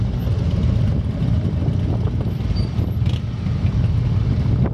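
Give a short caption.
A line of motorcycles, among them Harley-Davidson V-twin touring bikes, riding slowly past at low engine speed: several engines running together in a steady low sound.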